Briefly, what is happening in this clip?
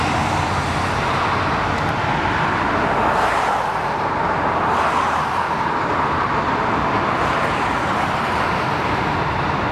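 Airbus A380's four Engine Alliance GP7200 jet engines running at low thrust as the aircraft moves slowly on the runway: a steady rushing hum.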